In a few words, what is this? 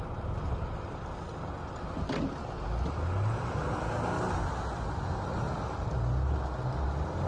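truck engine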